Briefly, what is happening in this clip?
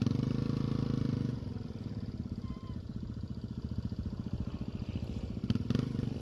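Dual-sport motorcycle engine running at low speed and being revved in blips over rough dirt.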